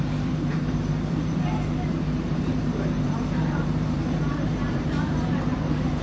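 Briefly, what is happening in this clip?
Indistinct talking over a steady low hum.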